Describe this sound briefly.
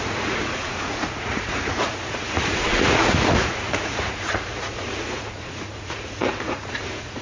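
A slicker brush stroking through a toy poodle's curly coat: short scratchy strokes in a quick, even rhythm.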